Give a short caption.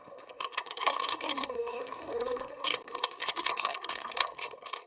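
Hand tools working on a car's metal horn mounting bracket: many sharp clicks, taps and scrapes of a screwdriver and spanner on metal, coming in irregular runs over a faint steady hum.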